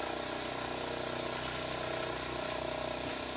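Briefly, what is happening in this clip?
Engine of a Wolf-Garten ride-on garden tractor running steadily as it pushes snow with a front blade.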